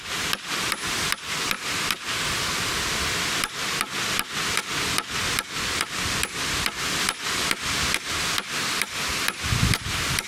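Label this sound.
knocks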